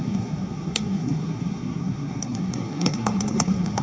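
Computer keyboard being typed on: a single keystroke about a second in, then a quick run of keystrokes in the last second and a half, over a steady low hum.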